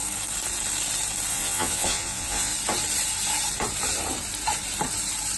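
Vegetables sizzling in a hot non-stick wok while a spatula stirs and scrapes them, with several sharp taps of the spatula against the pan.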